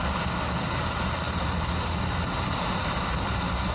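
Steady shortwave static and hiss from a Yewrich YU-RU8 portable DSP receiver's loudspeaker as its dial is tuned across the 19-metre band.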